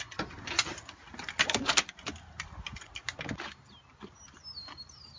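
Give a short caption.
A ring of keys jangling and clicking against a house door's deadbolt and knob lock as a key is worked in it.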